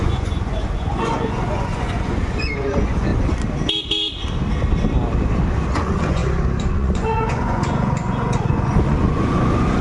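Street traffic: motor scooter and auto-rickshaw engines running, a vehicle horn tooting, and passers-by talking.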